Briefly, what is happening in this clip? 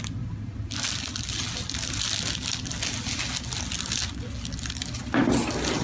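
Soft rustling and crinkling as a chiropractor's hands shift and reposition a lying patient's head and neck on a treatment table.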